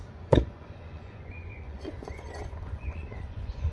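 A single wooden knock as the split log, its four pieces held together by hand, is set down upright on a wooden stump, followed by a quiet outdoor background.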